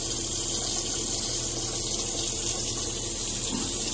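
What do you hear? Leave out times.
Bathroom sink tap running steadily into the basin.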